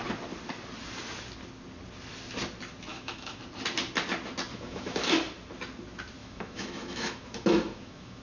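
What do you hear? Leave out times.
A cardboard box being handled and opened by hand: flaps and sides rustling and scraping, broken by sharp knocks as it is set down or struck.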